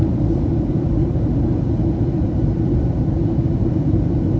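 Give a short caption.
Steady cabin noise inside a Boeing 737-800 in flight: the low rumble of its CFM56-7B turbofans and the air rushing past the fuselage, even and unchanging.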